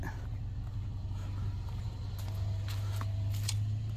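Pickup truck engine idling with a steady low hum. Near the end there is a single sharp click as a magnet snaps onto a metal chair frame.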